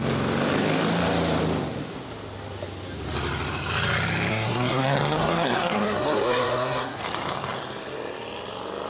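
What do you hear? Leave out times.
Mercedes-AMG twin-turbo V8 performance cars revving and accelerating hard on a street.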